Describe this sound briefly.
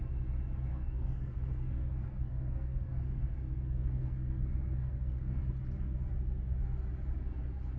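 Cabin noise of a Dubai Metro train running at speed along its elevated track: a steady low rumble.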